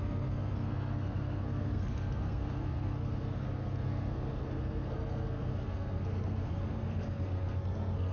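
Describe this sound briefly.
Inside a New Flyer XN40 compressed-natural-gas city bus while it drives along: a steady low engine and drivetrain hum with road noise.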